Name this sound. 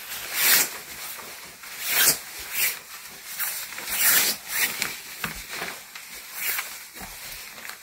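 footsteps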